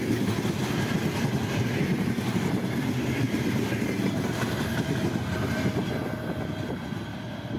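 Covered hopper wagons of a freight train rolling past close by, their wheels running over the rails in a steady loud rumble that eases slightly near the end as the last wagon goes by.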